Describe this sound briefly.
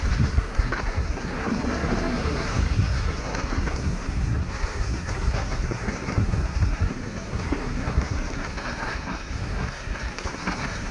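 Wind buffeting a clip-on microphone on a mountain bike speeding down a dirt trail, over the steady rumble of tyres and the bike rattling on rough ground, with a few sharp knocks from bumps.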